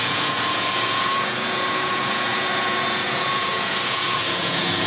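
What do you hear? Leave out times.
Walk-behind belt floor sander running with a 60-grit zirconia belt, cutting through a two-pack water-based floor coating on timber boards. It makes a steady whine with a few held tones, dipping briefly a couple of times as the machine is worked along the strip.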